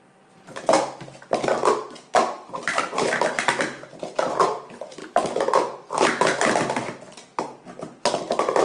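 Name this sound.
stacking cups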